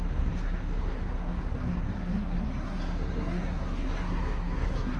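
Steady low outdoor rumble, with a faint click about four seconds in.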